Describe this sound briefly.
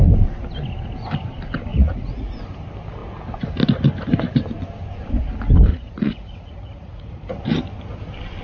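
Knife scraping scales off a fish held on a plastic board: irregular short scrapes and clicks, with a few dull thumps from handling the fish and board.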